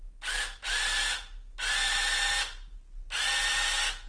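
Sainlogic battery-powered mini chainsaw's brushed electric motor and chain running unloaded in several short trigger bursts, each about a second long with brief pauses between, a steady whine each time.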